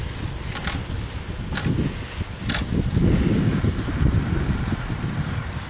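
Wind buffeting the microphone of a phone carried on a moving bicycle: an uneven low rumble that grows stronger about halfway through. Light ticks come about once a second during the first three seconds.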